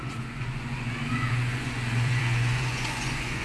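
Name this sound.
cat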